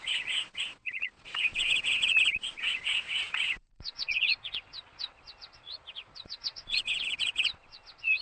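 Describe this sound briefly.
Small birds chirping faintly in a busy run of quick, high chirps.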